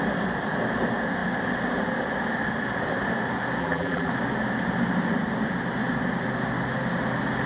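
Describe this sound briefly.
Running noise inside a JR East 209 series 500 electric train's motor car with GTO-inverter traction, moving at a steady pace through a tunnel: an even wheel-and-rail rumble with several steady motor and gear tones and no marked change.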